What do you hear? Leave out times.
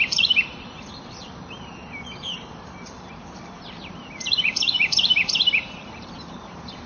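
Carolina wren singing.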